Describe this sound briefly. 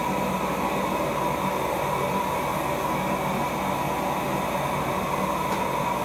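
Six short bursts of spray hissing over a stack of cut sawblade-steel pieces, blasting off grinding dust before welding. A loud, steady running noise lies under the bursts throughout.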